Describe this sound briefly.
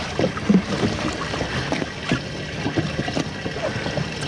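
A hooked tripletail splashing and thrashing at the water's surface beside a boat as it is reeled in, with irregular splashes over a steady wash of wind and water noise.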